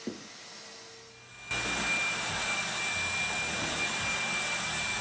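A steady, loud rushing machine noise with a steady high whine, starting abruptly about two seconds in. Before it comes a faint hiss with a low hum and a single knock.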